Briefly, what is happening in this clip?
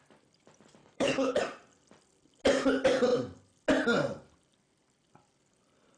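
A man eating quietly, with faint chewing and mouth sounds.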